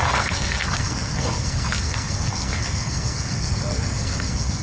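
Shallow water sloshing softly around boots and hands as people wade and reach into it, with a few faint knocks in the first two seconds over a steady low rumble.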